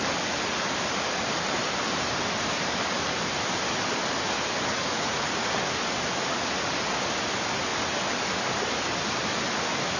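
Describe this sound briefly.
Steady rush of river water, an even noise with no breaks or changes.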